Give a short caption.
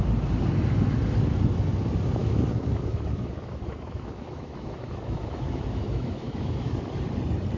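Road traffic noise heard from a motorcycle moving slowly through jammed traffic.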